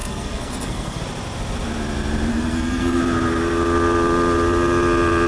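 A passing motor vehicle's engine, a steady hum that comes in about two seconds in and grows louder, its pitch starting to drop right at the end as it goes by.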